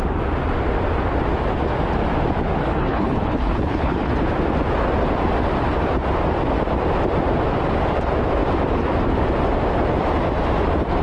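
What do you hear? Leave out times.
Steady driving noise of a car on the road: tyre and wind noise over a constant low rumble, with no changes or distinct events.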